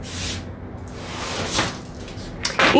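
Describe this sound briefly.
Creative Memories Border Maker punch cartridge being pressed down again and again on its plastic guide, cutting a border into cardstock.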